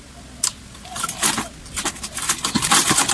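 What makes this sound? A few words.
sewing machine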